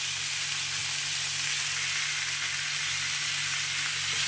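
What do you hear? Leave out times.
Marinated pork pieces sizzling in hot oil in a nonstick frying pan, over a steady low hum.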